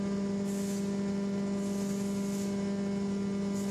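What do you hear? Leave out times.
A 1974 Wayne wood chipper's engine running steadily at high speed.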